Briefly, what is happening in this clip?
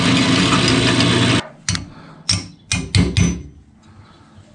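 Benchtop drill press running and drilling out a metal rivet, its motor dropping in pitch as the bit bites.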